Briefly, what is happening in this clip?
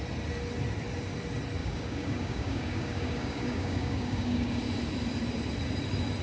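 Frecciabianca passenger train's coaches rolling along the track and away: a steady low rumble of wheels on rails.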